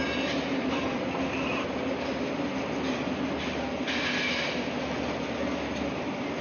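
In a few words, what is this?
machinery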